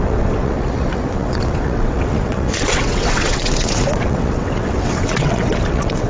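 Sea water lapping and sloshing against the hull of a small open boat, with a few sharp clicks of handled tackle; the loudest click comes about three seconds in and is followed by a brief hiss.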